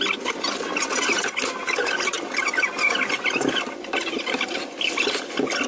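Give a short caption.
Kitchen knife cutting raw fish fillets on a plastic cutting board: scattered taps of the blade on the board, with high, wavering squeaky scraping.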